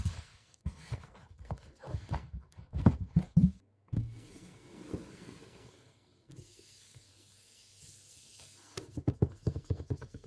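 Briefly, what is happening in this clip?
Cardboard box being opened and handled: irregular scraping, tearing and knocking of cardboard and packaging.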